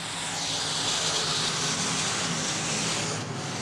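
A pack of crate late model dirt-track race cars running around the oval, their crate V8 engines at speed as one loud mixed rumble and rush that swells about half a second in.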